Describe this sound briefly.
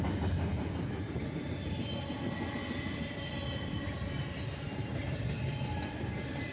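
Double-stack intermodal well cars rolling past: a steady loud rumble of steel wheels on rail, with a thin high wheel squeal running over it.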